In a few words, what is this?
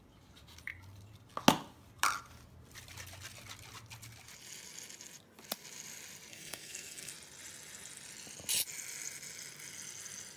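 aerosol can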